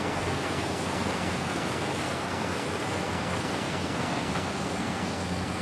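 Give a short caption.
Several vintage Massey-Harris 21 combine harvesters at work in wheat: their engines and threshing gear run together as one steady mechanical drone with a low hum under a broad hiss.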